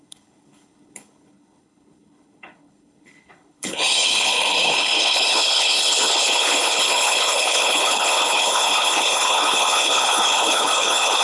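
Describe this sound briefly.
Oster Prima Latte II espresso machine frothing milk.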